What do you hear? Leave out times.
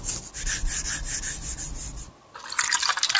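Close-miked sounds of makeup being worked with tools: three long stretches of crackly, scratchy noise, with a few sharp single clicks in the pauses between them.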